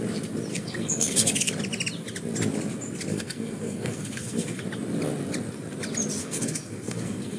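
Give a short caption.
Several ruby-throated hummingbirds hovering and darting around a feeder: a steady low hum of wingbeats, with short high squeaky chips and chatters from the birds as they chase one another, coming in scattered bursts.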